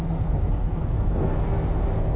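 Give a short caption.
Ferrari California's V8 driving at moderate speed with a steady low engine note and wind rushing past the open cockpit.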